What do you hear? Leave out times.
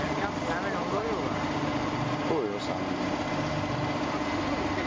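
Energy Storm-type amusement ride running empty.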